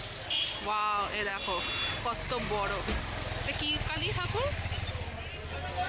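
Busy street sounds: people talking, with a motor vehicle's engine running close by as a low rumble that grows stronger about two seconds in.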